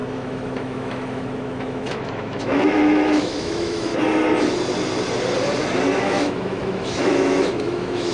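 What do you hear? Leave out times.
Rotator wrecker's diesel truck engine running steadily.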